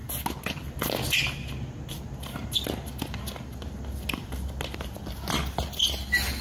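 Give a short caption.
Tennis ball struck by rackets and bouncing on a hard court during a rally.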